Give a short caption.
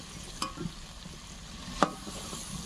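Pieces of snake fish frying in oil in a wok with a steady sizzle.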